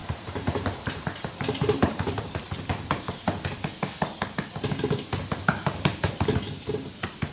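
Hands patting and pressing cornmeal dough flat on a floured cloth over a table: an irregular run of quick taps, several a second.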